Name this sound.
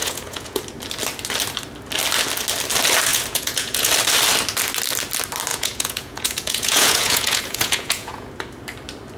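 plastic bag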